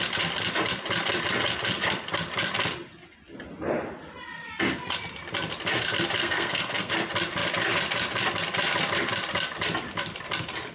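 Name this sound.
sewing machine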